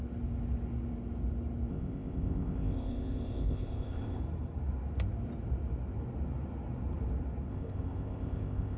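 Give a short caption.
Ford Crown Victoria driving through city traffic, its engine and road rumble heard from inside the cabin.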